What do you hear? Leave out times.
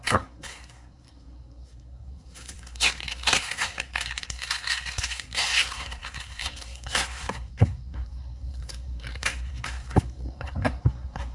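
Chef's knife dicing an onion on a wooden cutting board.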